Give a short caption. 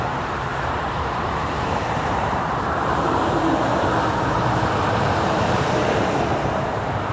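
Continuous interstate freeway traffic: the steady rush of tyres from many vehicles passing. A low engine rumble swells and fades several times.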